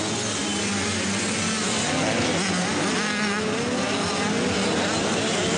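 Motocross bike engines revving and easing off, several at once, their pitch rising and falling as riders go through the corners.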